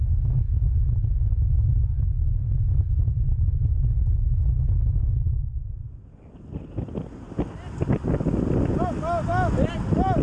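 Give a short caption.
Wind rushing over a bike-mounted camera's microphone at racing speed on a velodrome, a loud low rumble.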